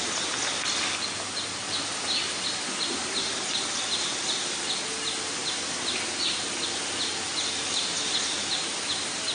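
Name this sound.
ambience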